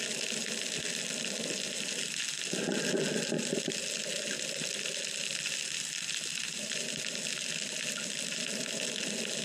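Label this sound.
water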